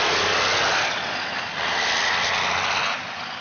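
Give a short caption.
1979 International Transtar cabover semi tractor's Cummins 290 diesel running hard through its exhaust stack as the truck drives past and pulls away.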